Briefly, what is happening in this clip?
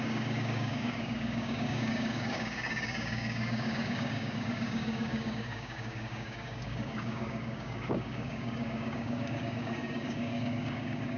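Square-body Chevrolet K5 Blazer's engine running at low speed under load as it tows a boat trailer along a muddy track, growing louder as it approaches and passes.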